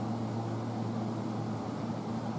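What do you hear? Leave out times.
A steady low mechanical hum with a droning pitch, unchanged throughout.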